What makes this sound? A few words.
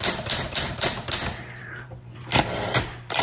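typewriter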